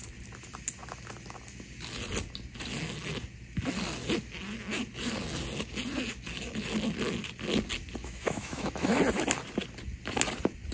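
Long fingernails scratching and tapping on a woven nylon bag and working its zipper and metal zipper pulls: a busy run of small clicks, scrapes and zipper rasps.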